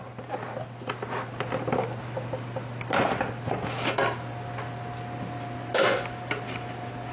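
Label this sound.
food processor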